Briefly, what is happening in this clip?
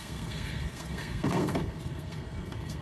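Thumps and knocks as armfuls of cut weeds and brush are loaded into the back of a cargo van.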